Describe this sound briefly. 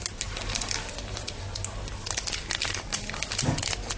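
Small plastic candy wrapper crinkling as fingers squeeze and turn it, a run of irregular crackles.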